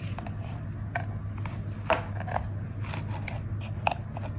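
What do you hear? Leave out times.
Handling sounds as a glass perfume bottle and its leaf decoration are worked out of a small wooden box.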